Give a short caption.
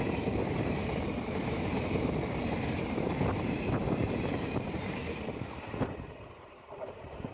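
Passenger train's coaches running past close by on the adjacent track.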